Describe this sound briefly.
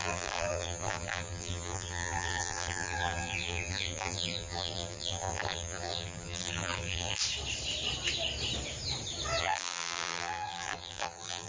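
Roosters crowing in the background, with many scattered small clicks.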